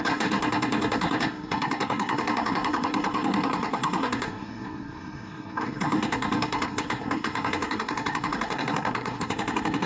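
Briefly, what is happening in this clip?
Hydraulic breaker on a Komatsu WB93R backhoe loader hammering concrete rubble in three long bursts of rapid blows, with a few single knocks after the last. The backhoe's diesel engine runs steadily underneath.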